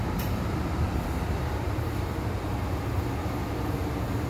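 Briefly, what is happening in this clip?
MTR M-Train electric multiple unit running at speed through a tunnel, heard from inside the car by the door: a steady low rumble of wheels on rail.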